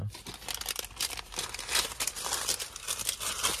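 A paper fuel receipt being crumpled in the hand: a dense, irregular crackling of paper.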